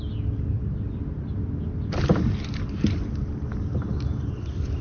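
Rod and reel handling noise in a kayak as a bite is worked: a few short knocks and rustles about two and three seconds in, over a steady low rumble.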